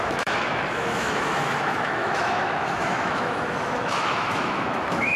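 Loud, even noise of an ice hockey game in a rink. Near the end, a referee's whistle sounds one steady blast, stopping play.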